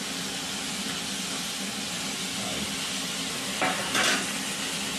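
Beef, onion, leek and freshly added diced peppers sizzling in oil in a stainless steel pot, a steady frying hiss. Near three and a half seconds in, the cooking utensils clack and scrape briefly against the pot twice.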